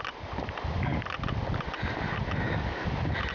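Footsteps on a walkway, with a breeze buffeting the microphone in low, irregular gusts.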